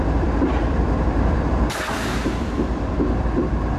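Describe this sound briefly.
Norfolk Southern GE ES44DC diesel locomotives rolling slowly past at close range.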